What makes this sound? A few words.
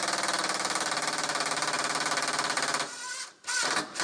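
cordless drill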